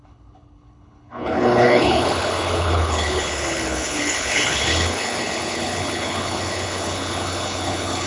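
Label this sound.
circular saw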